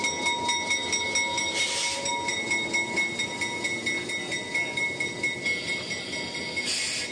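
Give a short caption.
Diesel switcher locomotive and wooden passenger coaches rolling slowly past.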